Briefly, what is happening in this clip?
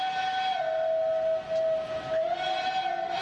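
Steam locomotive whistle of SBB B 3/4 1367 sounding one long blast.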